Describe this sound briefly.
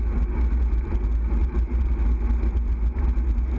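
Steady, loud wind rumble on the microphone of a camera mounted on a moving bicycle, with road noise from the tyres on tarmac mixed in.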